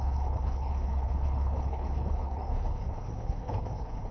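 Heavy diesel truck heard from inside its cab as it drives a loaded sugarcane road train over a muddy dirt road: a steady low engine drone with road noise, which turns more uneven a little past halfway through.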